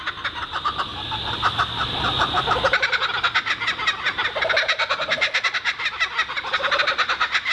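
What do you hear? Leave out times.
Laughing kookaburras calling: a long run of rapid, rhythmic cackling laughs that swells and eases.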